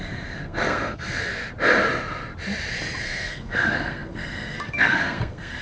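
A woman breathing heavily and noisily in and out, about one breath a second with some drawn out, as she tries to calm herself from panic.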